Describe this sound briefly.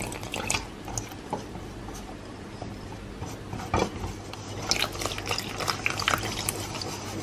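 Wire whisk beating eggs, flour and melted butter into crêpe batter in a stainless steel bowl: wet stirring with the wires scraping and clicking against the metal.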